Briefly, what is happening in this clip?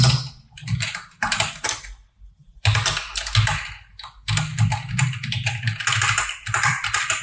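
Typing on a computer keyboard: quick runs of key clicks broken by short pauses.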